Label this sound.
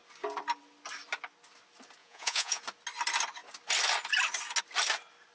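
scrap metal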